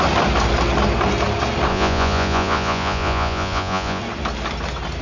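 Heavy-machinery engine chugging with a fast, even knock that slowly fades away as the toy crawler crane drives off.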